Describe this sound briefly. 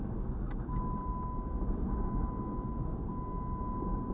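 Double-stack intermodal freight train passing close by, a steady heavy rumble of its wheels on the rails.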